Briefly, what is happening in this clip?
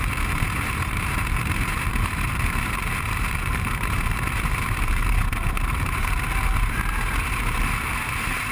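BMW 135i's turbocharged straight-six running hard at track speed, under a heavy rush of wind over the outside-mounted microphone.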